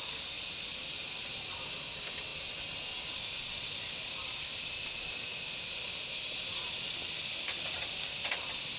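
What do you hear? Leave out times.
Scattered light knocks and clicks of split bamboo fence slats being handled and tied to a bamboo rail, over a steady high-pitched hiss.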